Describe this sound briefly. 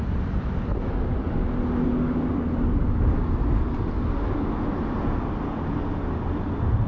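Road traffic heard from a moving e-bike.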